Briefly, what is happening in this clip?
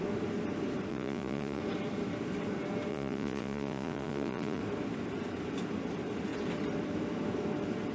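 Steady cabin rumble inside a Boeing 737-400 taxiing slowly: its CFM56-3 engines at low taxi thrust together with the air-conditioning rush, heard from a window seat over the wing.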